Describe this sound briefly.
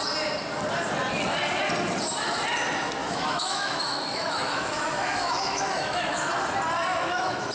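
Players and spectators shouting and calling out during a basketball game, their voices echoing in a large hall, with a basketball being dribbled on the court.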